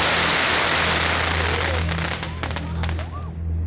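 Castillo fireworks towers crackling densely as they shower sparks. The crackle thins out after about two seconds, leaving a few scattered sharp pops.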